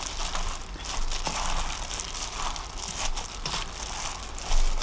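Hands in thin plastic gloves tossing and squeezing boiled, seasoned bracken fern stems in a stainless steel bowl: irregular crinkling of the gloves and rustling of the wet stems, with a louder bump near the end.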